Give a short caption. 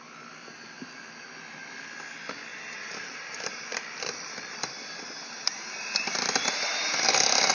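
Electric mixer with a single beater whipping a thick, half-set wax batter for wax melts, working air into it. The motor runs steadily and grows louder.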